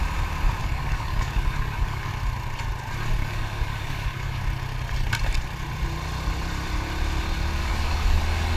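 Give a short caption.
Motorcycle engine running as it is ridden along, with a steady low rumble throughout.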